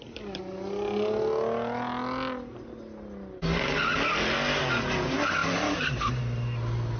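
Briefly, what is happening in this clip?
Several cars accelerating hard past one after another, among them a Hyundai Genesis Coupe.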